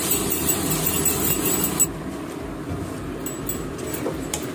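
Small potatoes sizzling and crackling as they fry in oil in a pan. About two seconds in the sound cuts to a quieter pot of chicken curry being stirred, with a metal spoon clicking and scraping against the pot.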